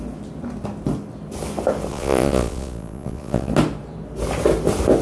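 Small cardboard smartwatch boxes being handled and set down on a table: scattered light taps and rustling.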